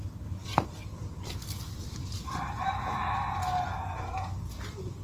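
A rooster crows once: one call of about two seconds, starting about two and a half seconds in. A sharp click about a second in is the loudest sound.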